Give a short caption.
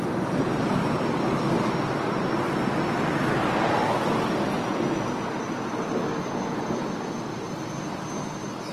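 Street traffic noise: a vehicle passing.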